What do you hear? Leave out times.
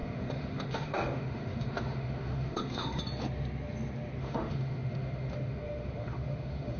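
Steel tools and parts clinking and tapping against each other while a truck differential drive pinion and its tapered roller bearing are handled on a press, with a few sharper metal knocks, over a steady low hum.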